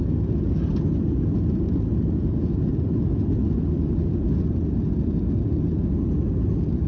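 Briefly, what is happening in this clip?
Boeing 737 jet engine noise heard inside the passenger cabin, a steady low rumble with faint tones.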